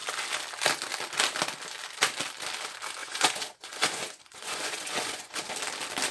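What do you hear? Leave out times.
Clear plastic bag crinkling as hands handle and pull it open, with scattered sharper crackles; the bag wraps a diamond painting kit's packs of drills and toolkit.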